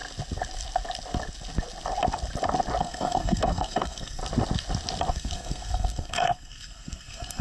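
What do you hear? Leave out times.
Underwater ambience.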